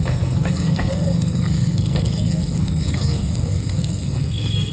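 Eggs frying in small cast-iron pans over charcoal, sizzling steadily, with a metal spoon clicking and scraping against the pan several times. A steady low hum runs underneath.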